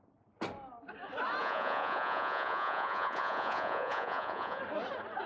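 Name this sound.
audience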